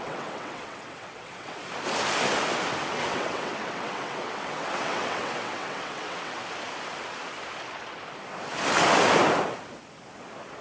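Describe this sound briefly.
Ocean surf.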